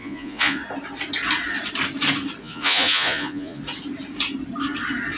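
A crisp papadum being broken up by hand: several short crackling crunches, the loudest about three seconds in.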